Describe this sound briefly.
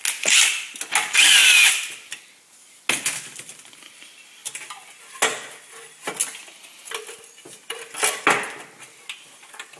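Hand tools and metal engine parts clinking and knocking at irregular moments while bolts and the carburetor are worked off a 5 hp Briggs & Stratton engine.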